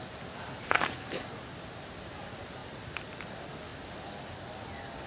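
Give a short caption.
Steady high-pitched chorus of insects.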